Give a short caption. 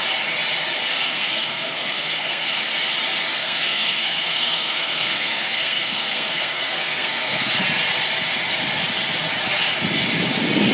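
Bulleid Battle of Britain class steam locomotive 34070 Manston standing with steam hissing steadily.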